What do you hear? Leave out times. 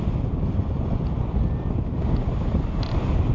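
Wind buffeting the microphone with a heavy, steady rumble, with a few faint light ticks now and then.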